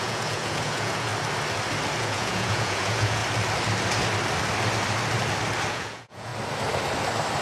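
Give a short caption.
Model railway trains running on the layout: a steady rumble and rattle of small wheels on the track and the locomotives' motors.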